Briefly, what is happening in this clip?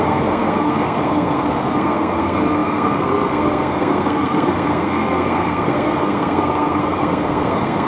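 Passenger ferry's engines and machinery running steadily as the ship comes in to berth: an even, loud drone with a steady hum in it.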